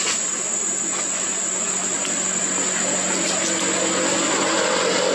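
Steady high-pitched insect drone, with a motor growing louder near the end.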